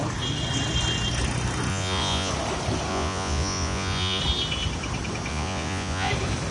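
Steady rumble of city road traffic, with motor scooters, motorcycles and autorickshaws passing close by. Short high-pitched chirps recur over it every couple of seconds.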